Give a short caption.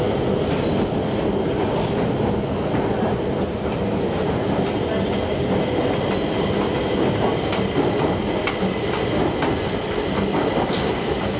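1974 O&K escalator running: a steady rattling rumble from the moving steps.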